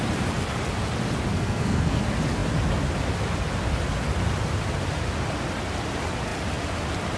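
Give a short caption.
Steady hiss of heavy rain and rushing floodwater in a street during a tropical storm.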